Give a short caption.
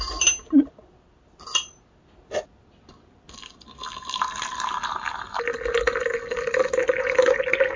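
Clear glass teapot and lid clinking as they are handled.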